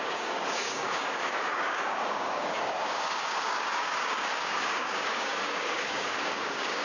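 Double-stack intermodal container cars rolling past close by: a steady rush of steel wheels on rail, with a few sharp clicks of wheels over rail joints.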